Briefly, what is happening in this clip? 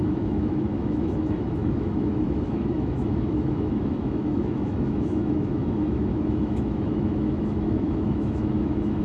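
Steady drone inside the cabin of a Boeing 737-9 MAX on the ground, with two steady low hum tones over a wide rush of noise.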